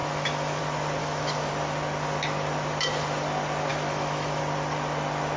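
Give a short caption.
About six sharp metallic clinks of a steel hand tool against a steam locomotive's running gear, irregularly spaced and each ringing briefly, over a steady low machine hum.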